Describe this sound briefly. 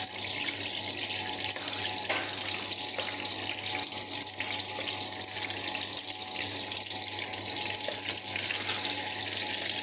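Eggplant slices shallow-frying in hot oil in a pan, a steady sizzle as they brown toward golden.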